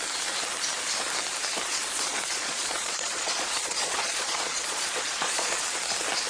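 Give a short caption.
Recording of steady rain falling on a surface: an even hiss sprinkled with many tiny drop ticks, laid as the audible track of a silent subliminal.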